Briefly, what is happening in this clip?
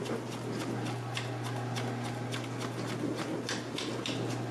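Scattered light clicks and taps of a screwdriver and fingers on a laptop's plastic base as its screws are worked in, over a steady low hum.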